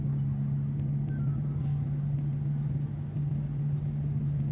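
Engine and road noise of a road vehicle at cruising speed, heard from inside the cabin: a steady low hum over a rumble, with no change in pace.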